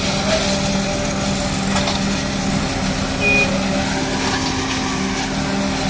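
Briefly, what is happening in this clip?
Forage harvester chopping standing maize and blowing silage into a trailer, with the tractor pulling the trailer alongside; a steady, even machinery drone.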